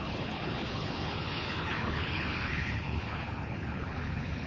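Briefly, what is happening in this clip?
Steady road traffic passing over a bridge: a continuous low rumble of engines and tyres, swelling slightly as vehicles go by.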